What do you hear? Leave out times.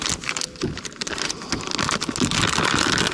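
Irregular knocks, clicks and rattles of handling on a boat.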